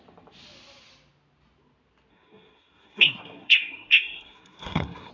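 Caged common bulbul giving three loud, clipped whistled notes about half a second apart, then a thump near the end.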